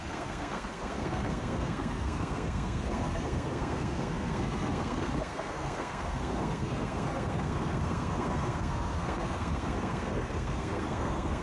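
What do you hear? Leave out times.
Steady low rumble of road, wind and engine noise inside a Škoda Octavia II 1.9 TDI driving at speed on a country road, with wind buffeting the microphone.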